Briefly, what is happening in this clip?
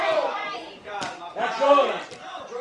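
Several voices shouting and calling out on a football pitch, in loud, rising-and-falling calls.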